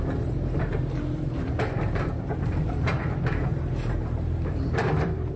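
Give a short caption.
Kato HD 512E excavator's diesel engine running steadily under load, heard from inside the operator's cab.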